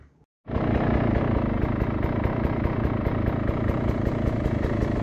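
Beta 300 two-stroke dirt bike engine running steadily at low revs, cutting in suddenly under half a second in.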